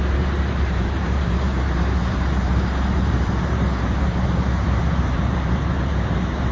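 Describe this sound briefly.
Ocean surf breaking on a sandy beach: a steady rush of noise with a deep rumble underneath.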